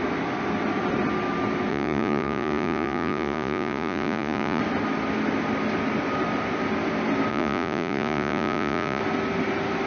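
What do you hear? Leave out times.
JR East 205 series motor car running at speed, its DC traction motors whining loudly, the pitch climbing slowly as the train keeps gathering speed, over the rumble of wheels on rail.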